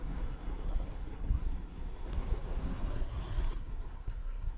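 A car driving on a hill road, heard from inside with wind rumbling heavily on the microphone and road noise underneath. A sharp click comes about two seconds in, and the sound shifts about a second later.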